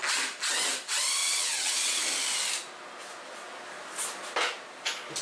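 Cordless drill-driver turning bolts in a plywood table-saw sled: two short bursts, then a longer run of about a second and a half whose whine dips in pitch as it ends. A few sharp knocks of the tool and wood being handled follow.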